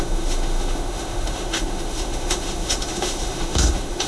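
Trading cards being handled by hand: faint small ticks and slides of card stock, with one louder knock about four seconds in.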